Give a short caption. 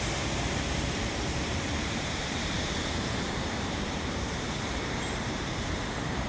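Steady city road traffic: a continuous rush of cars passing on a nearby boulevard.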